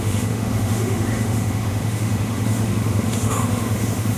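Young cheetah purring steadily while it grooms a person: a low, even, continuous rumble, with a few faint scratchy sounds around three seconds in.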